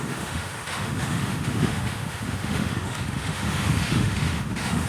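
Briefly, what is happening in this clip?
Wind buffeting the microphone of a camera carried by a skier going downhill, swelling and fading in gusts, with skis scraping over hard, wind-crusted snow.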